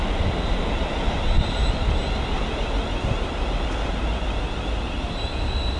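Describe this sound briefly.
London Midland Class 350 Desiro electric multiple unit running slowly along the platform: a steady rumble of wheels on rail with thin, high electric whining tones from the train.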